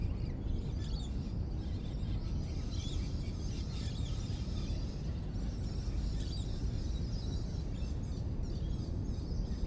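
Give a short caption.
Many small birds chirping and twittering in overlapping calls, over a steady low rumble of outdoor background noise.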